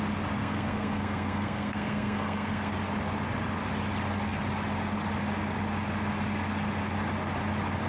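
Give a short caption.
A steady low mechanical hum.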